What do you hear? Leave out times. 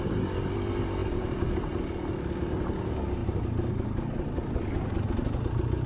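Two-stroke dirt bike engine, a KTM 300 XC, running steadily under way on a trail.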